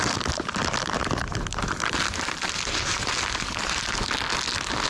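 Plastic soft-bait bag crinkling as it is handled, with a dense run of quick crackles.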